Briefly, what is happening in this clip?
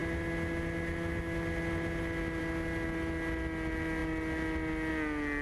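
TBS Caipirinha flying wing's electric pusher motor and propeller, heard from the onboard camera, whining steadily in flight with wind rumbling on the microphone.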